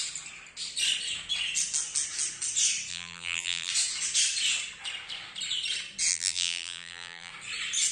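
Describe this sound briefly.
Budgerigars chattering: a dense, unbroken run of rapid, harsh, high chirps and squawks.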